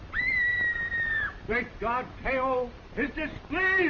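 A woman's high, held scream lasting about a second, followed by several short cries, each falling in pitch.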